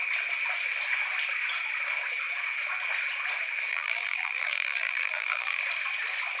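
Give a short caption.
Water trickling and gurgling steadily.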